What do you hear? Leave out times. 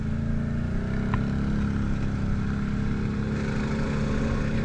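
ATV engine running under way on a dirt trail, its note rising and falling as the throttle is worked.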